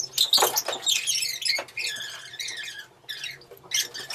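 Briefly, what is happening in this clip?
Bare feet and bodies squeaking, sliding and padding on a glossy dance-studio floor during partner movement work, in short irregular squeaks and soft thuds.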